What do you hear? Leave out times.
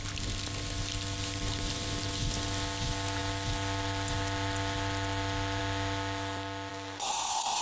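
Steady droning hum made of several held tones.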